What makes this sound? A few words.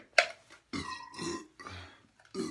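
burp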